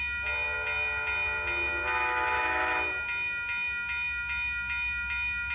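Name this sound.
train horn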